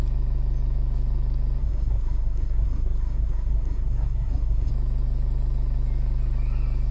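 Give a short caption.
Car engine idling with a steady low hum; birds chirp briefly a few times.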